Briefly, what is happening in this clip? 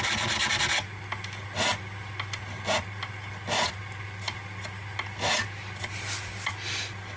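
Metal file rasping across stainless steel guitar frets during fret dressing.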